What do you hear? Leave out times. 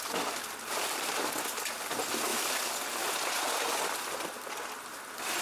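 Outdoor thaw after an ice storm: meltwater dripping and ticking off ice-coated surfaces.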